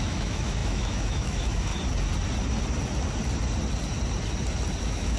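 Rain falling through tree foliage: a steady, even hiss with a low rumble underneath.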